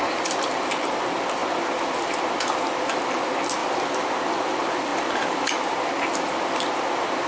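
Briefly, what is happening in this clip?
A person eating chicken wings: scattered sharp, wet clicks and smacks of chewing and lips at uneven intervals over a steady background hiss.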